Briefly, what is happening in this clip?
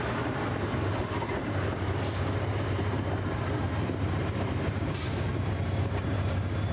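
Amtrak Cascades passenger train passing close by: the steady rumble of its coaches' wheels on the rails.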